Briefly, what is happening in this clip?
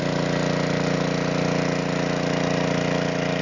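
Engine of a large-capacity water pump running steadily.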